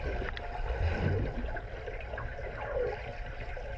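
Swimming-pool water heard through an underwater camera: a steady wash with a few faint swishes from swimmers kicking nearby.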